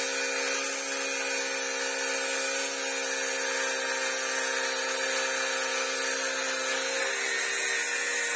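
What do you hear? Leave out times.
Angle grinder fitted with a quick release nut running steadily at full speed.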